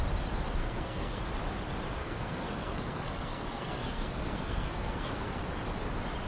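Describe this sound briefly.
Steady rushing of the fast-flowing Ganges river.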